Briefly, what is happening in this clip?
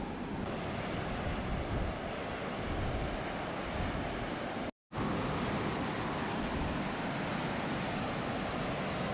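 Water jetting out of an outlet at the base of a concrete dam and crashing into the river below: a loud, steady rush.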